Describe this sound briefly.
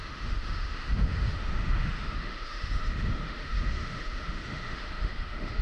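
Wind buffeting the microphone of a moving electric bike, a gusty low rumble.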